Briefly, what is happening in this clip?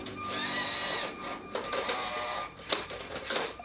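LEGO SPIKE Prime motors of a Rubik's cube–solving robot whining up and down in short runs as the arm tips the cube and the turntable turns it. Sharp plastic clacks come in between as the cube and the arm knock into place.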